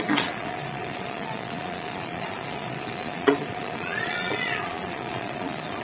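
A cat meows once, a single rising-then-falling call about four and a half seconds in, over a steady hum. Two sharp clicks, the louder just before three and a half seconds in, come from the hand working among the stones in the tank.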